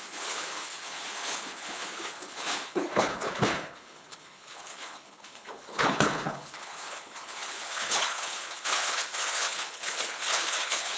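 Crinkly rustling and handling of groceries, with louder bumps about two and a half to three and a half seconds in and again about six seconds in.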